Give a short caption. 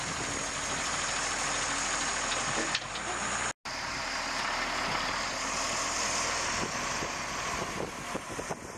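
Case 1085B Cruz Air wheel excavator's six-cylinder turbo diesel engine running steadily while the boom and bucket are worked.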